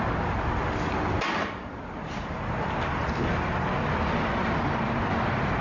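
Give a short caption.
2009 Ford Crown Victoria's 4.6-litre V8 running through a freshly fitted straight-pipe exhaust.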